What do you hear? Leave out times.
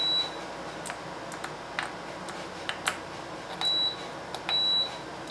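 Multimeter continuity tester beeping as test probes are touched to a power supply's terminals: several short high beeps.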